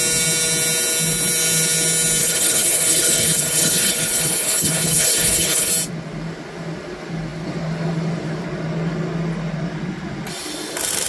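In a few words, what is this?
TIG welder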